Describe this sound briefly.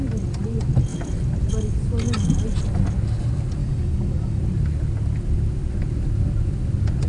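Steady low rumble of wind on the microphone, with a few brief faint sounds over it.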